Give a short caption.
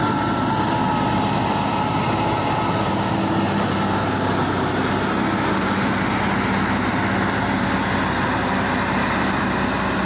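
SANY motor grader's diesel engine running under load as its blade pushes and spreads gravel, with a Sakai road roller working alongside: a steady engine drone mixed with gravel hiss.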